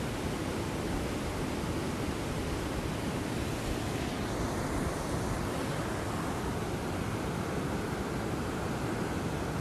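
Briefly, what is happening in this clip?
Whitewater river rapids rushing: a steady, even rush of water that sounds like white noise, heaviest in the low and middle range and without breaks.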